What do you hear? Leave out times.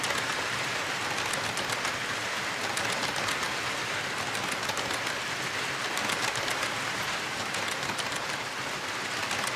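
HO-scale model tank cars rolling past on sectional track: a steady rolling clatter of small metal wheels on the rails, with fine ticking as the wheels pass over the rail joints.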